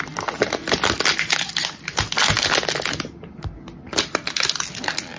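Foil wrapper of a Panini Illusions trading-card pack crinkling and tearing as it is torn open by hand, with a brief pause about halfway through.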